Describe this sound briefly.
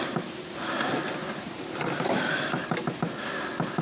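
Mostly near silence broken by irregular light clicks as the buttons on a Hunter I-Core irrigation controller's keypad are pressed. A faint steady high-pitched trill runs underneath.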